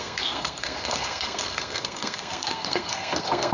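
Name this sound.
sign board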